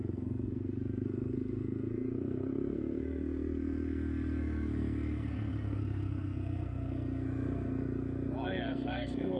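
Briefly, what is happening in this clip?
Yamaha TW200's air-cooled single-cylinder four-stroke engine running under a rider at low speed.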